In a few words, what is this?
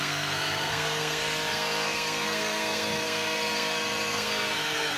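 vehicle engine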